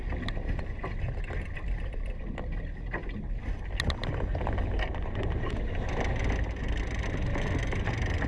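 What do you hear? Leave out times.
Hobie Cat 16 catamaran sailing fast: a loud, steady rush of wind and water past the hulls, with scattered short knocks.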